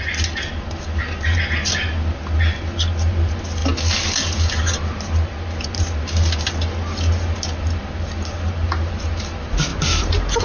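A stack of photocards being flipped through by hand: soft, scattered clicks and rustles of card sliding over card, over a steady low hum.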